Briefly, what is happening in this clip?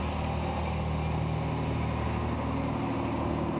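Piston engine of a low-flying crop-duster plane running steadily and loudly as it makes a low spraying pass overhead.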